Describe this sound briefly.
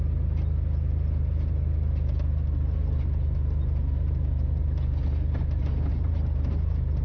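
Polaris RZR side-by-side driving over a rough dirt trail: a steady low engine drone, with clicks and rattles from the vehicle over the bumps.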